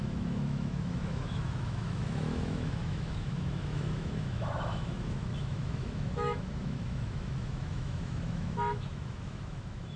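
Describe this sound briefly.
Road traffic of cars and motorcycles crossing, engines running.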